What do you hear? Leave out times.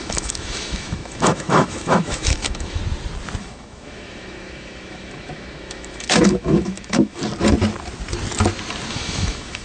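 Steel hive tool scraping and cutting into a plastic-wrapped block of bee fondant (candi), with crackling of the wrapping and small irregular clicks and scrapes.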